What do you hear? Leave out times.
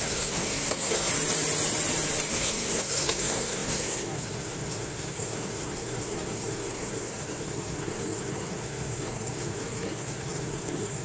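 Chopped onions and tomatoes sizzling in oil in a kadai while a steel slotted spatula stirs and scrapes them against the pan.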